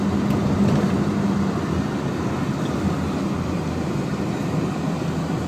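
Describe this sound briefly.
Steady road noise of a car driving at highway speed, heard from inside the cabin: an even rumble of tyres and engine.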